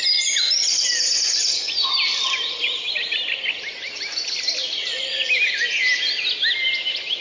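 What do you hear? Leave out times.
Several songbirds singing together: dense, overlapping chirps and quick high trills.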